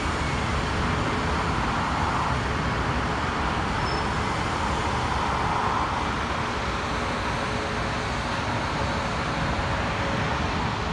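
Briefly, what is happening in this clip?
Double-decker bus engine and road traffic: a bus drives through.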